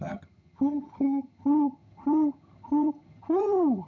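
A human voice imitating a great horned owl's hooting call, 'whoo-whoo-who-who-who-whoooo': five short hoots about half a second apart, then a longer drawn-out hoot that rises and falls in pitch near the end.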